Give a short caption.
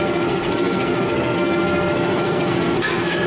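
Steady mechanical hum of heavy forging machinery running, with a constant high whine over a lower drone.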